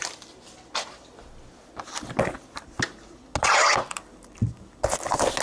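Hands handling trading card packs and a cardboard card box: scattered taps and clicks, a short rustle a little before four seconds in, and a denser run of rustling and scraping near the end.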